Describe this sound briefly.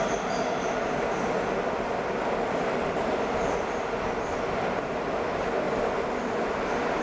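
An 81-740 Rusich metro train pulls away from the platform. Its traction drive whines.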